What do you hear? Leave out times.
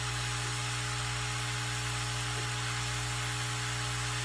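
Hot air rework station blowing steadily, a hiss of air over a low motor hum, while heating a surface-mount component to solder it in place.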